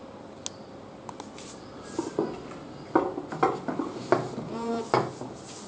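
A dress form being turned around on its stand: a run of knocks and clatters, with a short creak about two-thirds of the way through.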